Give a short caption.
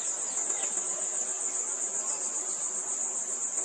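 Steady high-pitched drone of an insect chorus.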